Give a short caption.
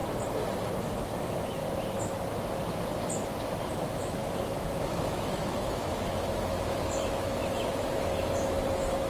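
Steam locomotive running in the distance as it approaches, a steady hiss and rumble with no distinct beat, while small birds chirp high over it now and then.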